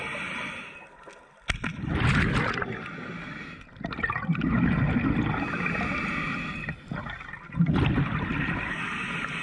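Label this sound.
underwater water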